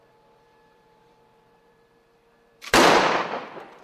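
A volley of near-simultaneous revolver shots from several fast-draw shooters firing at once, about three seconds in after a quiet wait. The shots are sudden and loud, and their ringing dies away over about a second.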